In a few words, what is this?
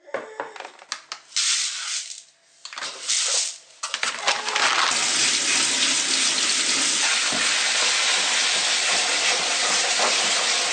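water tap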